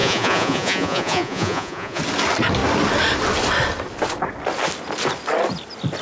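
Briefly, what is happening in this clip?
Hurried rustling and knocking of clothes, bedding and cupboard contents as two people scramble about inside a caravan.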